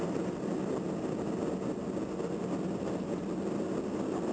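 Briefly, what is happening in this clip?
Steady engine and tyre noise of a car driving at speed, heard from inside the cabin.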